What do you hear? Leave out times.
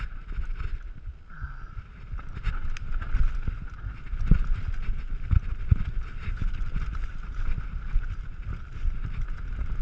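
Mountain bike descending a rough dirt trail at speed: wind buffeting the microphone and the bike rattling over roots and bumps with repeated knocks.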